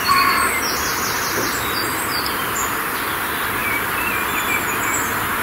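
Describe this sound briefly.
Open-country ambience: a steady background hiss with small birds chirping and singing on and off.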